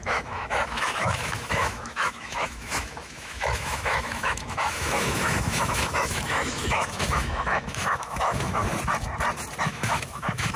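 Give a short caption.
A dog panting hard, with irregular crunching of slush and snow throughout.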